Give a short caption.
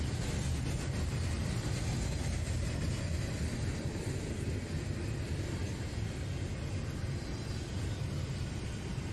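Double-stack intermodal container train rolling past at close range: a steady, deep rumble of the well cars' steel wheels on the rails.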